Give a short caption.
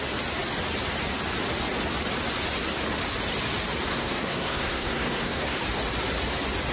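Heavy thunderstorm rain pouring steadily onto garden foliage and ground, a dense, even hiss with a few brief louder ticks.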